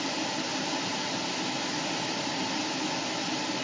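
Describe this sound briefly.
Aircraft engine noise inside the cabin in flight: a steady, loud drone under a constant rush of hiss.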